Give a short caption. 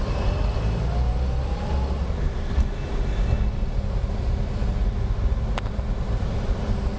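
Steady low rumble of a car's engine and tyres heard from inside the moving car, with city traffic noise around it.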